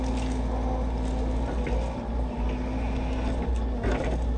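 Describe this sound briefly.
Bobcat E42 mini excavator's diesel engine running steadily under load, its hydraulics working as the bucket and thumb tear small trees out by the roots. Wood and roots crack and splinter several times over the engine drone.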